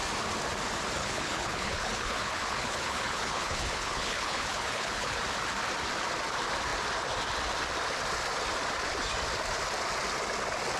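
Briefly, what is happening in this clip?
Mountain stream water rushing and splashing down small cascades over rock, a steady noise.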